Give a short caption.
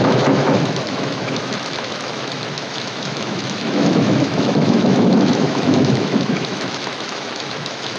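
Storm sound: heavy rain with thunder rolling and swelling several times.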